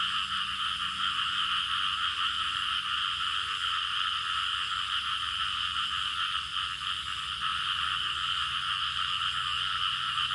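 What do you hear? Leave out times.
A steady, dense chorus of calling frogs, an unbroken wall of high-pitched calls with no pause.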